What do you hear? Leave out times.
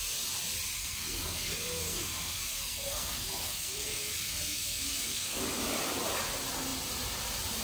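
Water spraying from a garden hose's spray wand onto a car's bodywork as the car is rinsed, a steady hiss.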